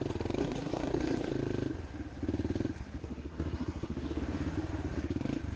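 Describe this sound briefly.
Yamaha TTR230 dirt bike's air-cooled four-stroke single running hard over a rough trail, revs rising and falling, with rattling from the bike.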